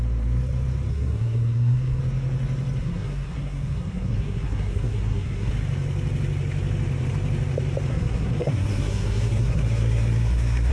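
Off-road vehicle driving on a gravel track: its engine makes a steady low rumble, with a few short squeaks partway through, and it gets louder about nine and a half seconds in as the vehicle speeds up and the tyre and road noise grows.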